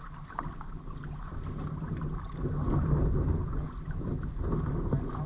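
Kayak being paddled on the water: the paddle blades dip and splash, with a few light knocks. Wind rumbles on the microphone underneath.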